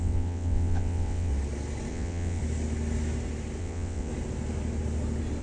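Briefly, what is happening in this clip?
Nissan Patrol 4x4 driving slowly, heard from inside the cabin: a deep, steady engine and road rumble.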